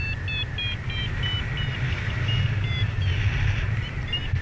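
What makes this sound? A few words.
variometer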